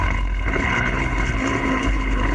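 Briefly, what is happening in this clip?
Husqvarna TE300i's fuel-injected two-stroke engine on a moving dirt bike, its pitch rising and falling continuously with the throttle. Heavy wind rumble on the bike-mounted camera runs under it.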